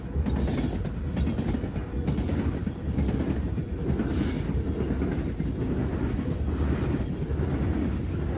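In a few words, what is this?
freight train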